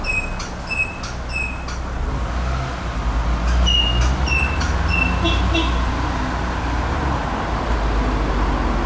Rijeka, Croatia - Drenova Parking
Sony PCM-D50 wide
9 July